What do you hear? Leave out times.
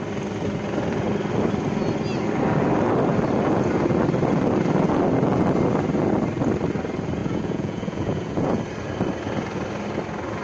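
Two navy helicopters flying overhead, their rotors and engines making a steady, loud drone.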